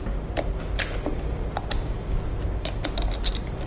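Small metal clicks and taps as screws are worked out of the upper burr carrier of a Mazzer Major V coffee grinder, the tool and screws knocking against the metal ring. Irregular sharp ticks, about a dozen, the loudest about a second in and near two seconds.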